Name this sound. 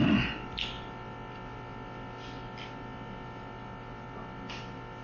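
throat clearing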